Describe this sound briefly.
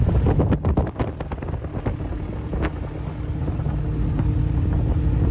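Cessna O-1G Bird Dog's six-cylinder air-cooled Continental engine and propeller running steadily at low power, heard from inside the cockpit during a ground run on grass.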